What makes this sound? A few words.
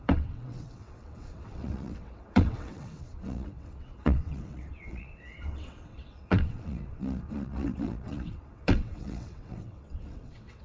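rolling pin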